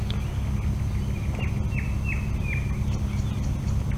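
Nightingale singing: a run of four quick down-slurred whistles about one and a half seconds in, over a steady low rumble on the microphone.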